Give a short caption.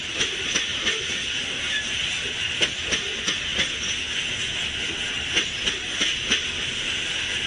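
Loaded coal hopper cars of a freight train rolling past: wheels clicking and knocking irregularly over the rails, over a steady hiss.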